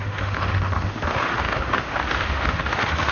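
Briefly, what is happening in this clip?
Motorboat under way at speed: rushing water and spray from the wake with wind buffeting the microphone, swelling and easing, over the low steady hum of the outboard motor.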